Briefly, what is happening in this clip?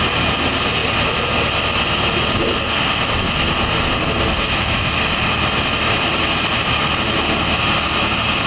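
Claas Lexion 460 combine harvester running steadily, its engine and threshing machinery working while it harvests grain.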